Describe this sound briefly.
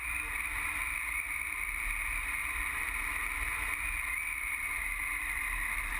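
Triumph Tiger Explorer motorcycle's three-cylinder engine running steadily while riding over a rocky gravel track, mixed with a constant low wind rumble on the microphone.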